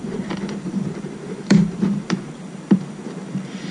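Knife and hands working at a stiff plastic clamshell package, giving scattered plastic clicks and scrapes, the loudest a sharp click about one and a half seconds in.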